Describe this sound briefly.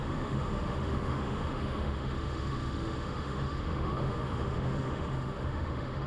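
A paramotor's engine and propeller running steadily in flight, with no change in power.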